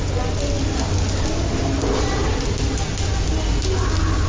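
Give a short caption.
Dosa batter sizzling on a hot tawa, with scattered small crackles and pops over a low steady rumble.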